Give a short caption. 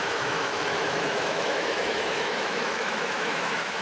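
Several Lionel electric toy trains running on ballasted three-rail track on a wooden floor: a steady rattling whir of motors and metal wheels on the rails.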